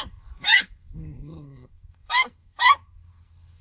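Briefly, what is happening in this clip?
Puppy yapping: about twenty short, high-pitched yaps, each falling in pitch, in quick runs of two to eight with short pauses between. Low rumbling noise sits under the first few yaps.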